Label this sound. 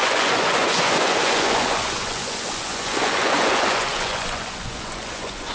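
waves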